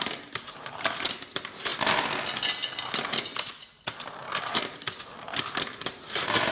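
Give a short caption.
Steel marbles rattling and clattering through stacked 3D-printed plastic ramps and spilling onto a wooden workbench. It starts as separate clicks and short runs of a few balls.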